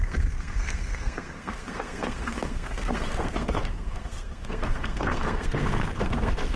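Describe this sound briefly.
Mountain bike riding down loose, rocky ground: tyres crunching over stones, with a dense run of clattering knocks from the bike, over a steady low rumble of wind on the microphone.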